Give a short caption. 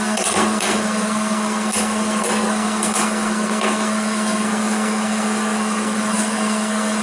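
Metal tools clinking and knocking against sheet steel as a bolt-on holding clamp is worked loose with a wrench and lifted off a tack-welded patch on a truck door.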